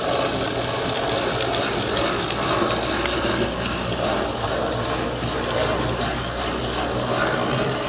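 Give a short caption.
HO-scale brass 0-6-0 model steam locomotive running along the track, its small motor and gears whirring and clattering over a steady low hum.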